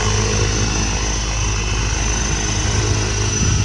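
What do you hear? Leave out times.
Align T-Rex 700E electric RC helicopter in flight: its spinning rotor blades whir steadily under a high electric-motor whine.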